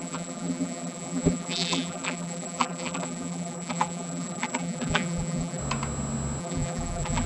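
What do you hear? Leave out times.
Typing on a computer keyboard: irregular key clicks in short runs with pauses, over a steady low hum.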